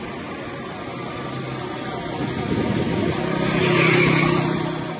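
Motor vehicle travelling on a road: steady engine and road noise that swells to its loudest about four seconds in and then eases.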